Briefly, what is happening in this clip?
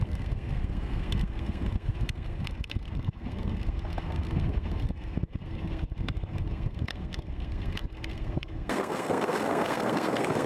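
Aluminium fishing boat running across the water on its 40 hp outboard, with wind rushing over the microphone and water hissing along the hull.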